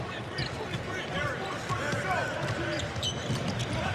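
Live college basketball game sound in an arena: a ball bouncing and short sneaker squeaks on the court over crowd voices.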